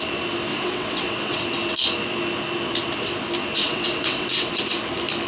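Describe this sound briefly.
Light, irregular clicks and taps of 3D-printed plastic printer parts and metal hardware being handled and fitted together, with a few louder taps, over a faint steady hum.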